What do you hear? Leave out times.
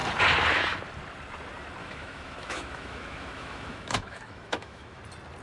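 A car's engine and tyres as it drives off.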